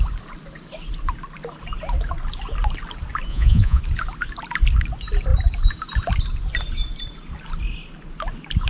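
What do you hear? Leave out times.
Small lake waves lapping and splashing against shoreline rocks in uneven, irregular sloshes.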